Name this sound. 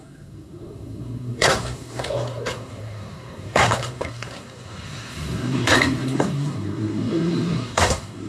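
tool on stone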